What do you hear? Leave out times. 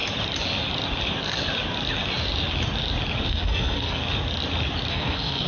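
Steady high-pitched chorus of insects, with a few faint sharp clicks and a couple of low thumps.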